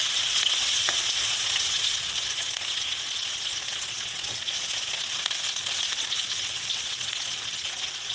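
Freshly chopped onion frying in hot oil with cumin and mustard seeds in an aluminium kadhai: a steady sizzle with a few faint ticks, the onion beginning to brown.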